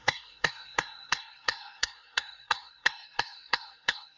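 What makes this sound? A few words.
shovel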